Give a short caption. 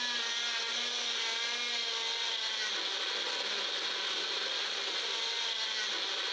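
Wonderchef Nutri-blend bullet blender running, its jar held pressed down on the motor base to keep it on, blending chopped apple, beetroot and carrot into juice.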